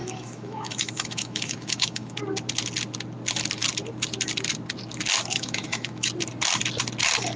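Plastic clicking and clacking of a 5x5 Rubik's cube's layers being turned by hand: a fast, irregular run of small clicks, with a few louder clacks in the second half.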